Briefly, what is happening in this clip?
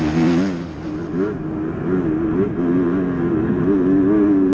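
250cc four-stroke single-cylinder motocross bike engine heard from on the bike while riding, its revs rising and falling over and over.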